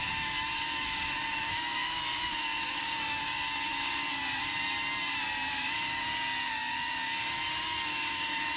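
GEPRC FPV quadcopter's brushless motors and propellers whining steadily, heard close up from the onboard camera, the pitch wavering slightly as the throttle changes.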